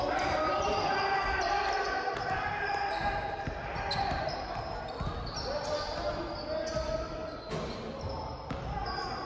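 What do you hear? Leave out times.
Basketball bouncing on a hardwood gym floor during play, with players' voices and calls echoing through a large gym hall.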